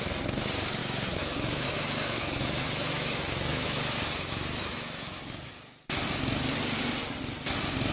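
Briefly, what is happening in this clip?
Small engine of a riding garden tractor running as it is driven.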